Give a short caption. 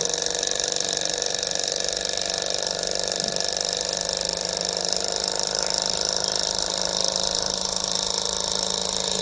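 OKMO J06D miniature vertical Stirling engine running.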